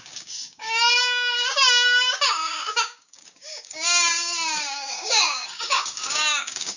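A young child crying loudly in two long, wavering wails, the second lower in pitch, then shorter cries near the end.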